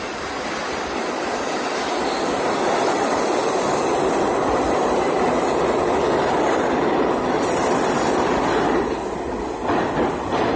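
R62A subway train pulling into the station and running past close by: a steady rumble of wheels and motors grows louder, with a brief high hiss about seven and a half seconds in. Near the end, sharp clicks of the wheels over the rail joints come through.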